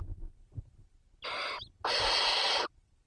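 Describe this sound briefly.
Barn owl owlets giving harsh, breathy hissing calls, typical of food begging.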